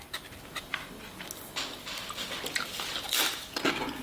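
Tortilla chip handled close to the microphone, with small scattered crackles, then a louder crisp crunch about three and a half seconds in.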